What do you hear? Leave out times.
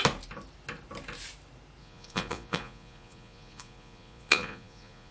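Metal ladle clinking and scraping against a stainless steel pot as soup is stirred and ladled out: a handful of separate knocks.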